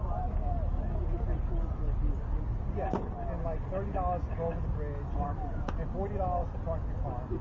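A baseball smacks once, sharp and loud, into a catcher's leather mitt about three seconds in, with two fainter clicks of ball on glove before and after, over distant voices and chatter of players on the field.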